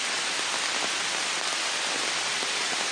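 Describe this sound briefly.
Heavy rain falling steadily: a dense, even hiss peppered with fine ticks of individual drops.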